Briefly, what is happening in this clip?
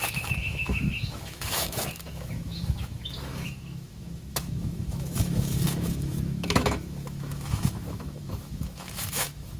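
A large knife cutting into the dry, fibrous husk of a sprouting coconut, with irregular sharp cuts and the tearing and rustling of husk fibres being pulled away by hand.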